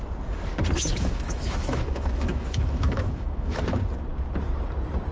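Plastic kayak launching off a muddy bank into still water: hull sliding and scraping, then water sloshing as paddling starts. A few sharp splashes or knocks come about a second apart over a steady low rumble.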